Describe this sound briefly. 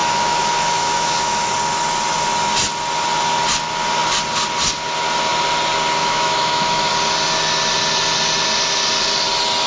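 CNC Bridgeport milling machine cutting with a 1/4-inch end mill. The spindle and cut give a steady whine over the hiss of a mist-coolant spray aimed at the cutter.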